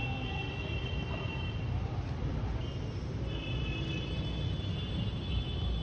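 Steady street traffic rumble, with a thin high squeal coming and going above it and a single sharp click about six seconds in.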